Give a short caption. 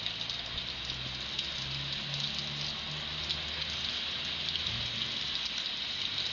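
Steady rain falling, with many sharp clicks of drops striking hard surfaces.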